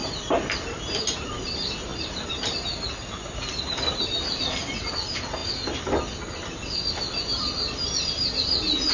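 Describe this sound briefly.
Birds chirping in short, repeated falling calls over a steady high tone, with occasional light metal clicks and knocks from hand-working a steel blade in a vise.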